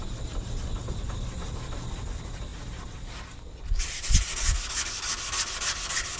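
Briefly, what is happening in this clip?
A maroon Scotch-Brite pad scrubbed by hand over painted sheet metal in quick strokes, scuffing it so the new paint will bite.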